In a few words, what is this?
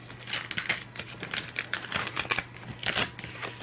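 vinyl sheet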